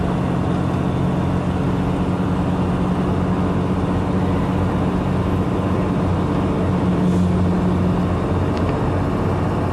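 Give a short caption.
Semi truck's diesel engine running steadily at highway speed, heard inside the cab along with road and tyre noise.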